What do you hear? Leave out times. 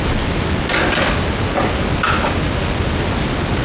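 Clicks from a portable suitcase record player's tonearm and controls being handled.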